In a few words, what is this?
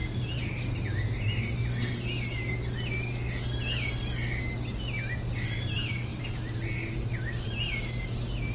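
birds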